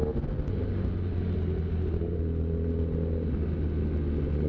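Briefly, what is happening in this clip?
Inline-four superbike engine heard on board while riding.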